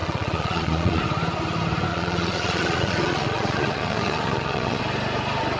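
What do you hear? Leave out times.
Motorcycle engine running steadily at low speed as it rides over a rough dirt road, its exhaust giving a quick, even pulsing, with road and wind noise over it.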